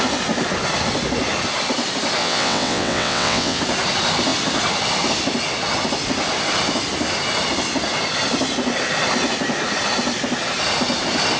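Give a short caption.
Freight train of hopper and tank wagons passing at high speed, its wheels clattering rhythmically over the rail joints.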